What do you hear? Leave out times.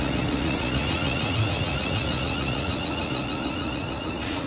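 A Scotrail four-carriage electric multiple unit runs into the station.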